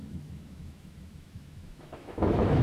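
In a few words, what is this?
thunder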